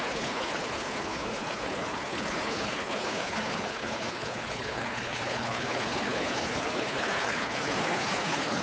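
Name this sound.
ocean waves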